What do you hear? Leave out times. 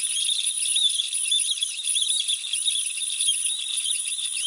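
CNC router spindle running at high speed while a small end mill cuts a pocket into a wooden plate. The sound is a thin, high-pitched whine whose pitch keeps wavering with the cutting load.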